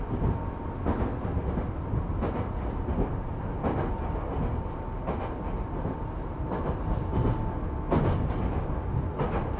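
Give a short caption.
JR 205 series electric multiple unit running at speed on the line: a steady rumble, with the wheels clacking over rail joints at irregular intervals and a thin steady whine.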